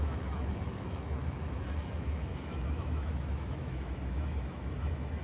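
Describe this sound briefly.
Road traffic noise picked up by a distant camera microphone.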